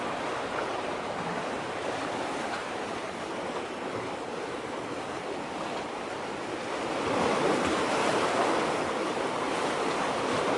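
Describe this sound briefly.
Small waves washing against the shore.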